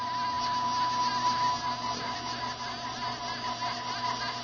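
Stepper motors of a NymoLabs NBX-5040 desktop CNC router driving the gantry in a fast jog: a steady high whine with a faint buzz.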